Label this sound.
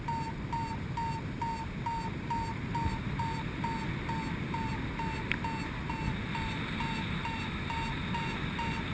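variometer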